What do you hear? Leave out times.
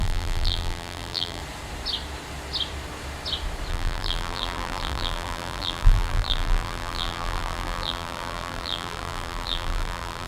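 A small bird calling over and over.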